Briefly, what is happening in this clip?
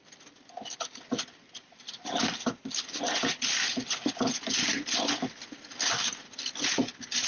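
Hands handling the filament feeder of an Ultimaker Original Plus 3D printer: clicks and rattles of fingers on the feeder clamp as filament is pushed through.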